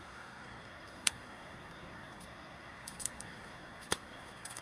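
Cracked touchscreen digitizer glass of a Samsung Galaxy Ace 3 being peeled off the phone's frame by hand, giving a handful of sharp clicks and small crackles as the adhesive lets go; the two loudest snaps come about a second and a half and about three and a half seconds in. A faint steady hum lies underneath.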